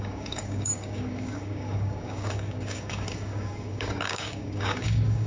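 Light metallic clicks and clinks from a bushing puller made of a small hydraulic cylinder and a U-bolt as it presses a worn bushing out of a JCB 3CX backhoe part, with a louder ringing clink about four seconds in. A steady low hum runs underneath.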